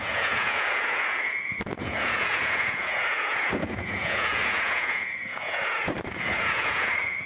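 Fireworks display: fans of rising shells make a hissing rush with a steady high whistle in it, broken by a sharp bang about every two seconds, four in all.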